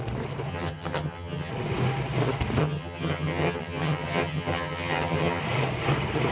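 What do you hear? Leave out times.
Wind rushing over a bicycle-mounted camera's microphone, with tyre and road noise from a road bike riding at around 20 mph.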